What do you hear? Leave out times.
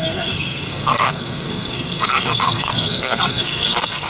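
Steady high-pitched chorus of crickets and other insects. Over it come scattered short clicks and brief croaking pulses.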